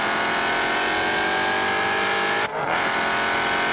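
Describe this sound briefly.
High-performance car engines at wide-open throttle, accelerating hard through the gears: the engine note climbs steadily and drops back at each upshift, several times, ending in one long climb in pitch.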